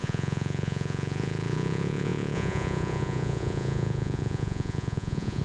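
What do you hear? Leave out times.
Honda Z50R mini bike's small 49 cc four-stroke single-cylinder engine running under load off-road, revving up and down as the throttle is worked.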